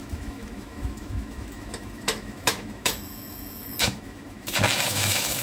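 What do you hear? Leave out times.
A few sharp clicks and knocks.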